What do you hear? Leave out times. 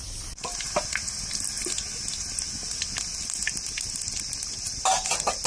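Bread cooking in a hot pan.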